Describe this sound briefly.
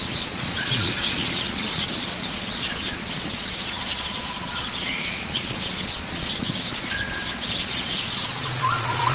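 Outdoor insect chorus: a steady high-pitched drone of crickets or similar insects.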